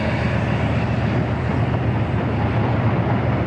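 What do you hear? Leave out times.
British Rail Class 56 diesel-electric locomotive, with its Ruston-Paxman V16 engine, working under power at the head of a loaded coal hopper train as it approaches and passes, over the rumble of the wagons.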